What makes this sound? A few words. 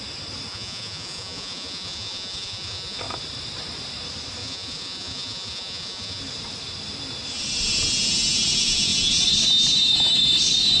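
cicada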